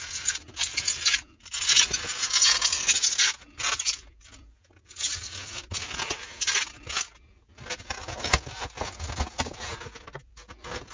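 Hobby knife slicing through a styrofoam sheet in a series of cutting strokes, each one to two seconds long with short pauses between, then a few faint crackles near the end.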